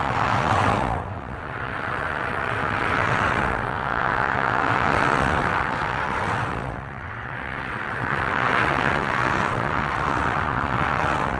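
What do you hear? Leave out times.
Highway traffic passing beneath an overpass at speed.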